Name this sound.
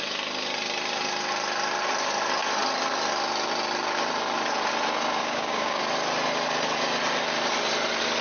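lawn mower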